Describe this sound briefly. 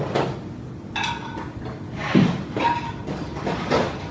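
SMC K56 industrial ceiling fan's 90-watt motor running with a steady low hum, overlaid by about nine irregular short swishing rustles close to the microphone.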